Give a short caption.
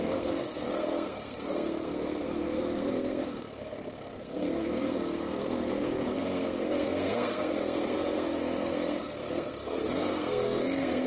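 Honda XR400 dirt bike's air-cooled single-cylinder four-stroke engine running while riding.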